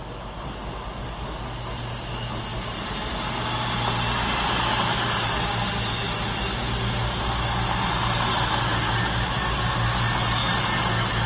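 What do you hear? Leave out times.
Class 221 and Class 220 Voyager diesel multiple units running into the platform: the steady drone of their underfloor Cummins diesel engines, with wheel and rail noise.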